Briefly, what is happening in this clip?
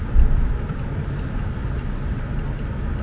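Steady low rumble of background noise.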